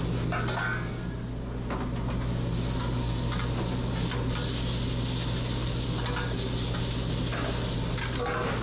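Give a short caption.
Sausages and chopped onions sizzling on a steel flat-top griddle.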